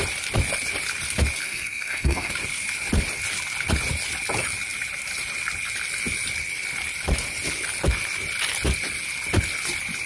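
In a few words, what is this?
digging stick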